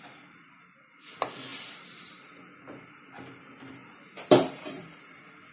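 Salt poured from a steel plate into an empty aluminium pressure cooker, a short grainy hiss, laid in as a bed for baking a cake in the cooker. About four and a half seconds in there is a single sharp metal clank, and later a lighter click, as the plate and hand work at the pot.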